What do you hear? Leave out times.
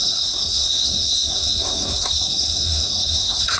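Crickets chirring in a steady high-pitched chorus, with scattered faint clicks and ticks.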